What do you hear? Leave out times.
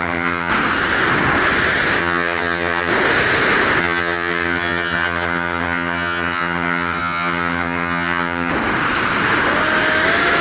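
Onboard sound of a Zaggi flying wing in flight: steady wind rush over the airframe with the high whine of its 3000Kv inrunner electric motor and propeller. The whine rises and falls several times as the throttle changes.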